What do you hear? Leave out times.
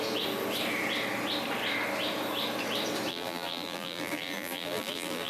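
A bird calling.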